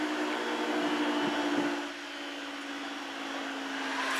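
Level crossing barrier mechanism whirring steadily as the barriers lift to reopen the road, with a slight dip in level about two seconds in.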